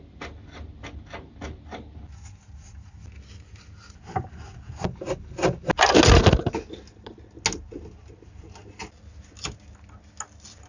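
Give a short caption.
Hand-tool work on a plastic tabletop water dispenser: a screwdriver scraping at rusty screws, and plastic and metal parts clicking, rubbing and knocking as they are handled. A few louder knocks stand out.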